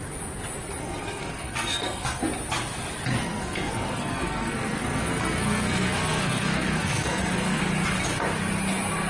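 A four-head piston bottle filling line running steadily. About two to three seconds in comes a cluster of sharp clicks and air hisses from its pneumatic cylinders, with a few more later, and a low hum grows stronger from about the middle.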